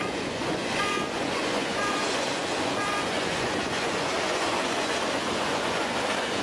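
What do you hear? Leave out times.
A BNSF double-stack container freight train rolling past close by: a loud, steady rumble and rush of steel wheels on rail.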